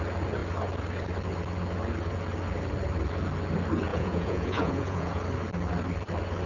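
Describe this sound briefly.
A steady low hum with an even background hiss, unchanging throughout, with a few faint ticks.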